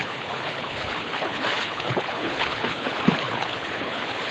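A river rushing with a steady wash, broken by short splashes and knocks, the sharpest one just past three seconds in.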